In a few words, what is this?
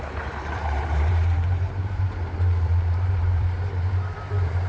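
skid steer loader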